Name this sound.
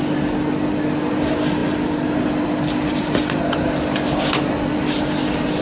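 hand tools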